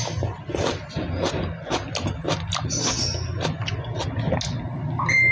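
Close-up mukbang eating sounds: a person chewing with irregular wet mouth clicks and smacks over a steady low hum. Near the end a clear, steady high tone sounds for about a second.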